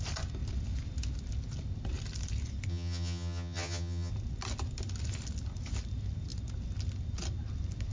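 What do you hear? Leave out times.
Hands kneading and folding a sticky, beaded slime mixed with shaving cream on a hard table: scattered wet crackles and clicks as it stretches and tears, over a steady low hum.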